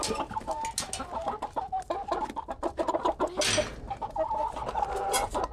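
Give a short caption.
A flock of chickens clucking in quick, repeated notes, with a few longer, drawn-out calls and many sharp clicks mixed in: hungry hens crowding round for food.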